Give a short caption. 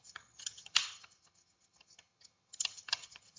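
A lock pick stroked back and forth over the wafers of a metal cupboard-handle wafer lock, with a tension tool in the keyway.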